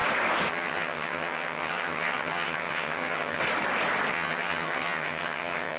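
Large indoor arena crowd applauding steadily after a point is won.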